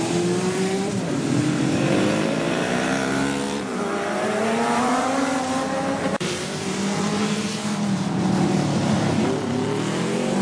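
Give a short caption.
Racing motorcycles passing at full throttle one after another, their engine notes rising as they accelerate and dropping away as they go by. The sound changes abruptly several times between passes.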